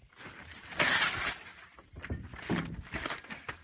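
Plastic sheeting crinkling and rustling as it is handled and pulled away from an engine, with a loud crackling burst about a second in.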